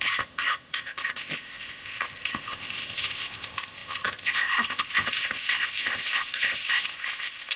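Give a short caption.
Diced Spam and sliced onion sizzling as they are stir-fried with wooden chopsticks in a small rectangular frying pan on a portable gas burner, with the chopsticks clicking against the pan.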